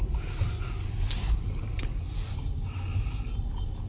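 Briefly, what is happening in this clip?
Low, steady rumble of a car driving, heard from inside its cabin as it pulls out onto the road. The car runs smoothly and quietly ("êm").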